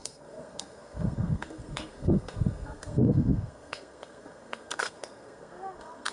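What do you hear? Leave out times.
Handling noise on a handheld camera.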